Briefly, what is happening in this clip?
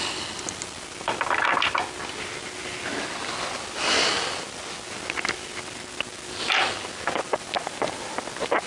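Clicks, knocks and rustles of wooden and metal telescope parts being handled as a 17.5-inch truss Dobsonian telescope is put together.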